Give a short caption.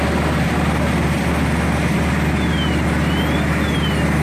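Fire truck's diesel engine running at a steady pitch under a constant rushing hiss.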